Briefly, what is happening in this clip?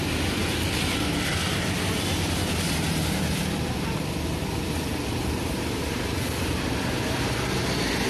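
Steady low rumble of road traffic going past, with some wind noise on the microphone.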